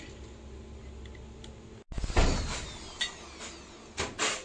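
Sheet-metal housing of a homemade coconut grater being handled and set onto its steel stand. There is a loud metallic clatter about two seconds in that dies away over about half a second, then several lighter knocks and taps.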